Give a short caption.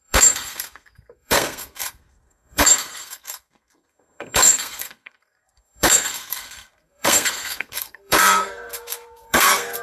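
Gunfire at steel targets.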